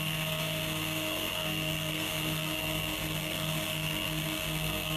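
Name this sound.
electrical hum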